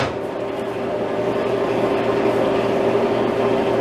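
Steady electric machine hum with one steady tone, with a single sharp click just after the start.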